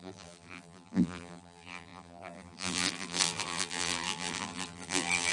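A few faint knocks, then about halfway in a spinning reel is cranked fast: a steady rasping whir with fine clicking, as the angler reels into a hogfish that has taken a crab bait.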